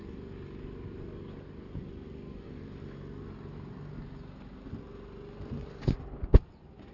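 A steady low mechanical hum, like an engine or generator running, with two sharp knocks about six seconds in, after which the hum drops away.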